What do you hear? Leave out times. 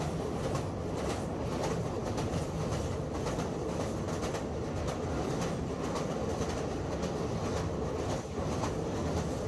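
Express passenger train running over a steel truss railway bridge: a continuous loud rumble and clatter of wheels on the rails, with quick clicks over the rail joints.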